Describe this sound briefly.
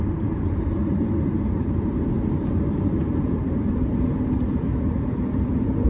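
Cabin noise of a Boeing 737 MAX 9 taxiing: a steady low rumble from the rolling airliner and its CFM LEAP-1B engines at taxi power.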